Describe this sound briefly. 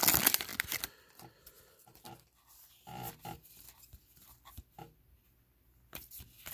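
Foil trading card pack wrappers being torn open and crinkled by hand, in three spells of crackling with quieter stretches between them.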